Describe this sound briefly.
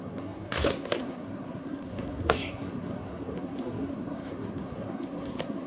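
Cardboard packing and tape being torn and peeled off a nylon easel carry bag.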